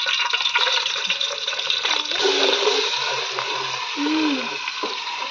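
Hot cooking oil sizzling and crackling in an aluminium pot over a wood fire, loudest at the start and easing off gradually.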